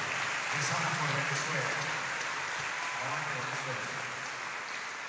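Congregation applauding steadily in a large hall, fading near the end, with a man's voice speaking over it into a microphone.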